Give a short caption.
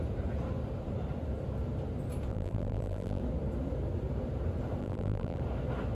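Running noise of an E531-series electric train at speed, heard from inside the carriage: a steady rumble of wheels on rail, with a faint steady hum over it.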